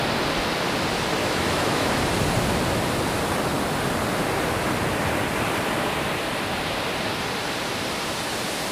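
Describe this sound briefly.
A steady wash of noise in a relaxation track.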